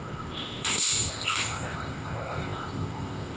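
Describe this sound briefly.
Small glazed ceramic tiles clinking as they are picked up and set down one at a time on a hard surface.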